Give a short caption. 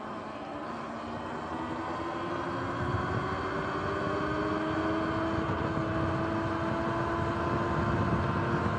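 Sur-Ron X electric dirt bike under way on pavement.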